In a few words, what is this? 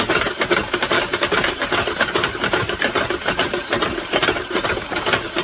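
alarm bell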